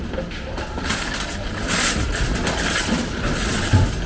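Indistinct background noise at a supermarket entrance: a steady hiss with a low rumble and no clear tones, swelling slightly in the middle.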